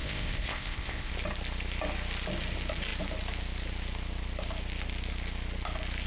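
Butter sizzling steadily in a skillet as a skin-on Chilean sea bass fillet is butter-basted, with a metal spoon scooping the hot butter and clicking lightly against the pan now and then.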